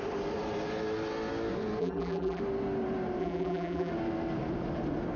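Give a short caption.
NASCAR late model stock car's V8 engine at racing speed, heard from inside the cockpit.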